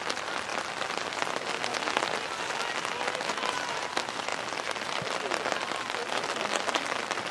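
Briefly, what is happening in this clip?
Steady rain: a constant hiss with a dense, irregular patter of small drops hitting a surface close by. Faint distant voices are heard now and then.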